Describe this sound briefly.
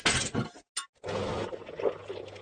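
Steel parts being handled on a steel workbench: scattered clinks and knocks of metal on metal.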